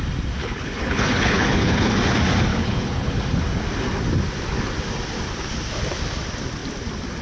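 Ocean surf washing up onto a sandy beach, swelling about half a second in and then slowly easing off, with wind rumbling on the microphone.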